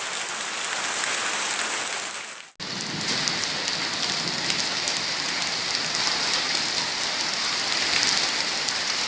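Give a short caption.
Heavy rain mixed with hail pelting paved ground, a dense steady hiss.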